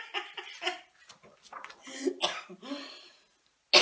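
A woman laughing in short, quick bursts, then a loud cough into her hand near the end.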